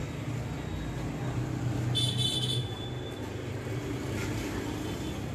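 Road traffic: a steady low rumble of passing vehicles, with a short, high-pitched horn toot about two seconds in.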